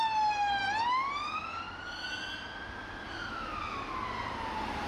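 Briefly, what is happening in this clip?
Unmarked police cars' sirens.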